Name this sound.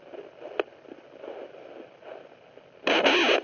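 fetal Doppler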